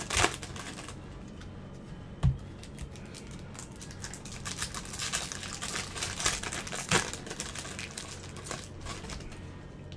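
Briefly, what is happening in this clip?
Bowman baseball card packs being opened and the cards handled: wrappers crinkling and tearing, and a stack of cards flipped through, in three bursts of rustling with a few soft knocks between.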